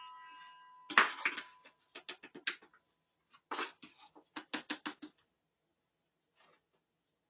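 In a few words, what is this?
ding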